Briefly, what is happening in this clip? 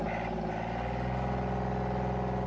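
Escorts Ford tractor's old direct-injection diesel engine running, its speed dipping and rising several times.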